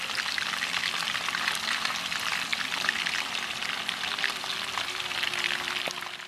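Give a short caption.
Food sizzling and crackling as it fries in a pan, with stirring.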